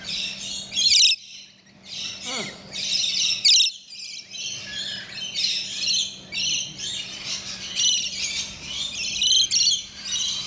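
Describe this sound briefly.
Rainbow lorikeets chattering and screeching in a dense, continuous stream of high-pitched calls.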